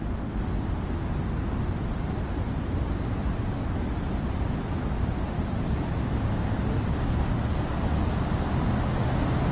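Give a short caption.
Floodwater from a swollen creek rushing over a waterfall.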